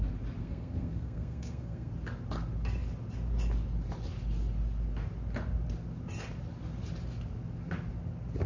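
Metal utensils clinking and knocking against a flat steel griddle, several separate clacks a second or so apart, as cooked hotteok are lifted off and put into paper cups, over a steady low hum.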